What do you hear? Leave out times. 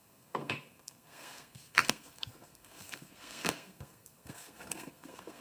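Cardboard box being unpacked: packing tape slit and torn, cardboard flaps and packing rustling, with scattered knocks and thuds as a hard plastic case is handled and set down on a wooden tabletop.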